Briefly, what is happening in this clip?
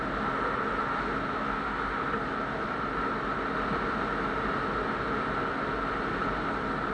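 Steady driving noise from a vehicle cruising at highway speed: an even rush of wind and tyres over a constant engine drone, with a steady higher whine running through it.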